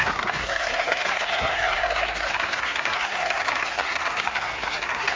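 Studio audience applauding steadily, with a long cheer or whoop over the clapping in the first half.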